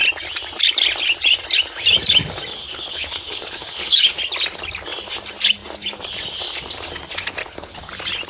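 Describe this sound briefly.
A flock of budgerigars chattering continuously, many high chirps, warbles and squawks overlapping.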